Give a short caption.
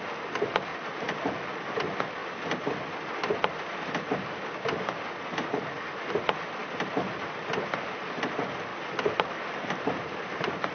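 Steady rain falling on a hard surface during a thunderstorm, with frequent sharp drop taps at irregular intervals.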